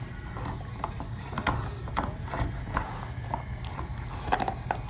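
A black Labrador mix playing with a chew toy: an irregular patter of hollow clicks and knocks, a few each second, as the toy knocks against teeth and floor.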